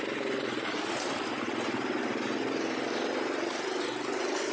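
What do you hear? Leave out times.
Street traffic.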